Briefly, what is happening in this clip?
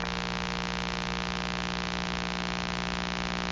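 Steady electrical hum and hiss with no voice in it, the sound of a dead or disconnected microphone feed.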